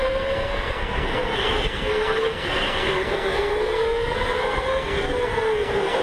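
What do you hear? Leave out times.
Electric go-kart motor whining from the driver's seat, its pitch climbing as the kart accelerates and dropping as it slows for the next corner, again and again, over a steady rushing noise.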